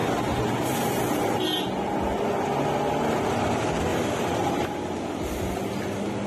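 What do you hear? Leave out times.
Busy road traffic with vehicle engines running.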